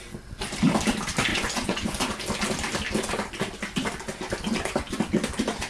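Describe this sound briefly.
A plastic squeeze bottle of homemade tomato sauce being shaken hard.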